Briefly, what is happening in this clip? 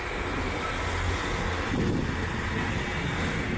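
Northern diesel multiple unit pulling away from the station platform, its engine a steady low drone.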